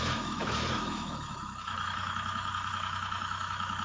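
Sonalika 740 tractor's diesel engine running steadily while the tractor sits stuck in mud, with two short, loud bursts of noise in the first second.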